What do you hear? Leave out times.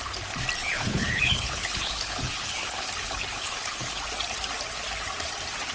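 Steady trickling, stream-like sound, with small clusters of short high chirps now and then and a few soft low thumps.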